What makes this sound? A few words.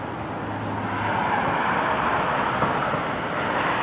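traffic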